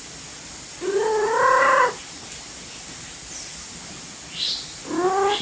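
Domestic tabby-and-white cat meowing twice: a drawn-out, wavering meow about half a second in and a shorter meow near the end.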